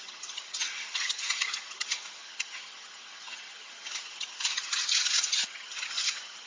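Crumpled foil-and-plastic snack wrapper crinkling and crackling as it is handled, in scattered sharp crackles that grow denser and louder a little past the middle.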